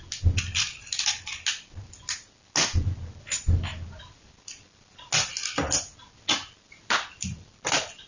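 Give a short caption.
Plastic K'nex rods and connectors clicking as they are snapped together and handled, in irregular sharp clicks with short pauses between them.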